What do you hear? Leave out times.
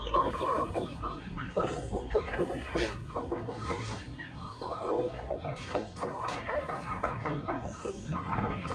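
Aseel chickens clucking and calling in a wire-mesh coop.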